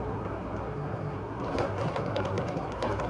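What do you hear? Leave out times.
Small hard plastic toy pieces clicking and tapping as they are handled and fitted together: a single click.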